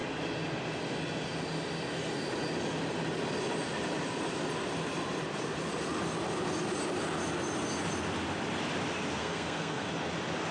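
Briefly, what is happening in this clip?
Freight cars (boxcars, tank cars, covered hoppers and flatcars) rolling past steadily, their wheels clattering on the rails.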